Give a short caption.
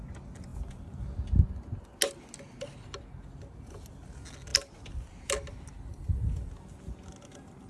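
Hands and small tools working on the fuel injector pipes, connectors and return-hose clips of a VW 1.6 TDI diesel engine that is switched off: scattered sharp clicks of plastic and metal parts and a few dull knocks.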